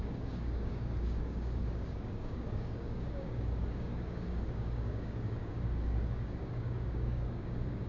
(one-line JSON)
{"title": "建國市場, Taichung City - Walking through the old market", "date": "2016-09-06 16:27:00", "description": "Walking through the old market, Traffic Sound", "latitude": "24.14", "longitude": "120.69", "altitude": "82", "timezone": "Asia/Taipei"}